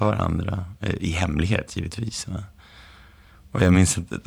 Storgatan, Tranås, Sweden - Topology of Homecoming
Topology of Homecoming
Imagine walking down a street you grew
up on. Describe every detail you see along
the way. Just simply visualise it in your mind.
At first your walks will last only a few minutes.
Then after a week or more you will remember
more details and your walks will become longer.
Five field recordings part of a new work and memory exercise by artist Stine Marie Jacobsen 2019.
Stine Marie Jacobsen visited the Swedish city Tranås in spring 2019 and spoke to adult students from the local Swedish language school about their difficulties in learning to read and write for the first time through a foreign language. Their conversations lead her to invite the students to test an exercise which connects the limited short term memory with long term memory, which can store unlimited amounts of information.
By creating a stronger path between short and long term memory, perhaps more and new knowledge will symbolically and dynamically merge with one’s childhood street and culture.